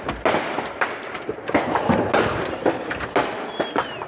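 Firecrackers popping in a run of sharp cracks, about two a second, which stop near the end.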